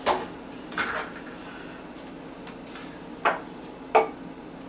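Light knocks and clicks of a blender jar and its lid being handled, four in all, spread over a few seconds: the lid comes off and the jar is lifted from the motor base with the blender switched off.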